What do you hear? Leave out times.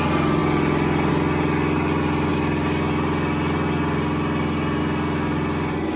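Kubota MU4501 tractor's diesel engine running steadily at raised revs.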